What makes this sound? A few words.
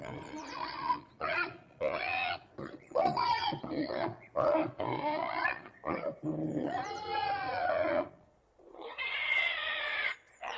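pig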